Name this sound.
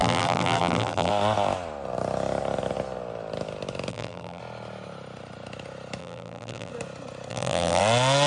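chainsaw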